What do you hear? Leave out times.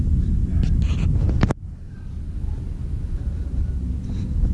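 Low rumble of wind buffeting a handheld camera's microphone while walking outdoors, broken by sudden jumps where the recording cuts.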